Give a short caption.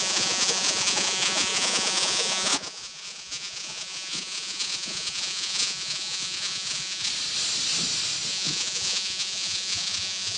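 Steam locomotive sounds.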